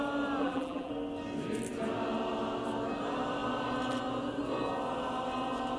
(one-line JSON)
{"title": "Pidvalna St, Lviv, Lvivska oblast, Ukraine - Easter procession in Ľviv, Ukraine", "date": "2015-04-11 23:05:00", "description": "Easter procession around the old town of Ľviv, the former Polish city of Lwów, known elsewhere as Lemberg, in today’s northwestern Ukraine.", "latitude": "49.84", "longitude": "24.03", "altitude": "295", "timezone": "GMT+1"}